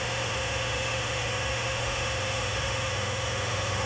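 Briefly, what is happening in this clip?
Solar-powered Cat high-pressure misting and fogging pump running with a steady electric hum, over the even hiss of fog spraying from the nozzles.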